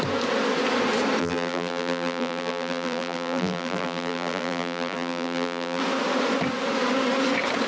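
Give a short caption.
Honeybees buzzing in a steady hum over an open nucleus hive as its frames are worked.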